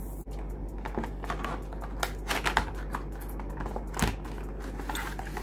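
Handling noise as a Cat6 network cable and an RJ45 crimping tool in its plastic blister pack are moved about on a desk: scattered rustles and clicks, with a sharper tap about four seconds in, over a steady low hum.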